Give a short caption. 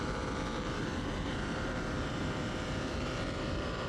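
Electric dog grooming clippers running steadily as the blade trims the hair around a dog's paw, the hum rising and falling slightly as it moves through the coat.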